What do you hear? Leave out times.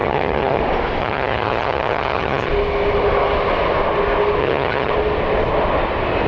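Boeing 737 MAX 8's CFM LEAP-1B turbofan engines during the landing rollout just after touchdown.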